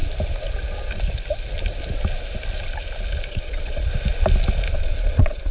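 Underwater sound picked up by a camera in its waterproof housing: a steady low rumble of moving water with scattered small clicks and knocks. A louder knock comes near the end.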